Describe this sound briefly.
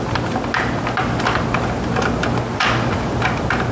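Scattered light clicks and taps of hard plastic parts being handled: a new power window switch being fitted to its door-panel bezel and a small screw being set with a Phillips screwdriver. The clicks come irregularly, about a dozen.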